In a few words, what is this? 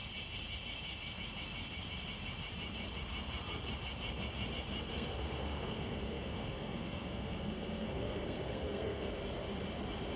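cicada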